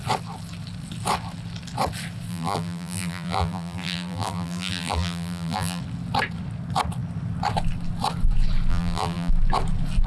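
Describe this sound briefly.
Kitchen knife chopping leafy purple herbs on a wooden cutting board.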